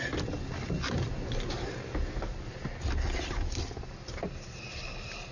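A string of light knocks, clicks and rustles as a person climbs into a pickup's cab and moves around the driver's seat, with a low rumble about three seconds in.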